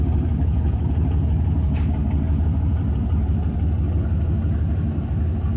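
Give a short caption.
A 2003 Dodge Ram 1500's 5.9-litre V8 idling steadily.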